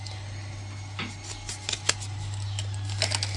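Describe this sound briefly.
Light rustling and a scattering of small clicks and taps from handling a paper perfume sample card and products in a cardboard box, over a steady low hum.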